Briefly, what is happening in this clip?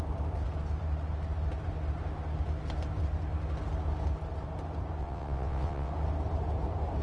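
A car engine running steadily with a deep, even hum and a layer of road noise over it, without revving up or down.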